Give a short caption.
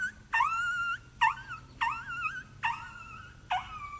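Diaphragm coyote howler blown by mouth.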